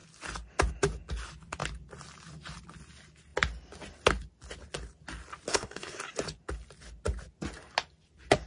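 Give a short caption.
Fluffy pale-green slime being stretched, pressed and squeezed by hand, giving a dense, irregular run of sticky crackles and clicking pops.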